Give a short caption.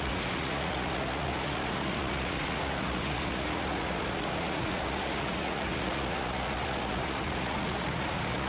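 Four-stroke kart engines of a World Formula kart pack, heard loud from on board.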